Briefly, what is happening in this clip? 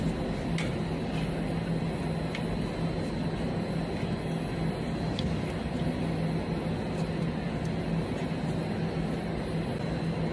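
Steady low mechanical hum of running machinery, with a few light metallic clicks from parts on a truck's front steering knuckle being handled.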